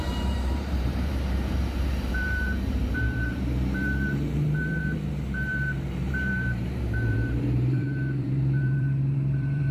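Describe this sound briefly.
Komatsu HD785 mining dump truck reversing.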